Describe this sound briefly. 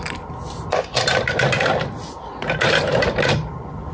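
A small toy car being handled.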